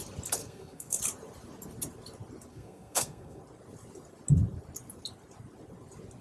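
Laptop keyboard typing: scattered, irregular key clicks with a few sharper taps, and a single dull low thump about four seconds in.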